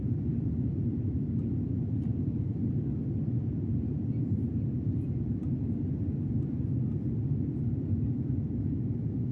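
Steady low rumble of a Boeing 787's engines and rushing air, heard inside the passenger cabin while the airliner climbs after takeoff.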